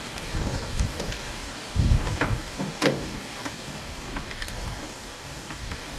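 Small metal clicks and ticks from a screwdriver turning a screw into a stainless steel antenna mount plate, with a sharper click about three seconds in. Wind buffets the microphone now and then.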